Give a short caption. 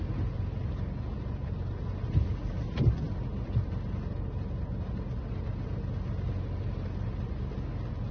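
Toyota Camry driving on rain-wet streets.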